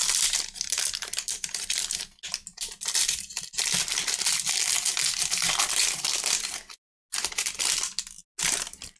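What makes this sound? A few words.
card pack wrapper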